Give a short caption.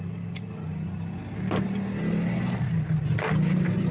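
Knocks and clicks of a cast-iron hand sewing machine being handled as its head is tilted and set back upright on its bed.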